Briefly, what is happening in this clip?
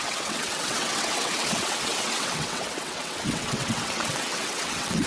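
Small mountain waterfall: water falling and splashing in a steady rush.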